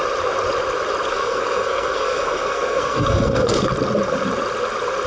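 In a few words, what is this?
scuba regulator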